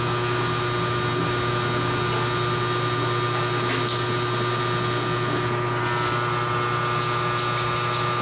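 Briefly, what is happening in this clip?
Steady electrical mains hum with several steady tones, unchanging throughout, with a few faint clicks scattered through it.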